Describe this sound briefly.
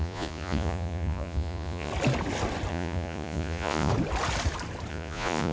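Small waves of a calm sea lapping against a stony shore.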